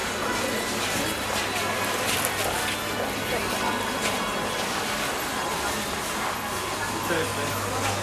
binaural walk-through in the covered market of Baluty. Made during a sound workshop organized by the Museum Sztuki of Poland
Łódź, Poland